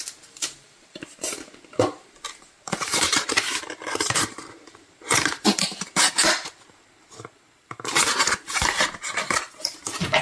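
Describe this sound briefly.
Cardboard and paper packaging being handled: the tray slid and pulled out of its sleeve, cut at with a folding knife blade, with scraping, tearing and a few sharp clicks.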